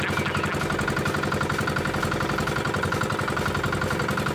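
Small engine of a motorized outrigger boat running steadily, with an even, rapid chugging that holds at one speed.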